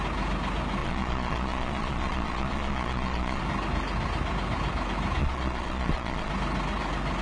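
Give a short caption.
Engine of a mobile boat crane running steadily with a low hum while the crane hoists a small boat out of the water, with a few light knocks.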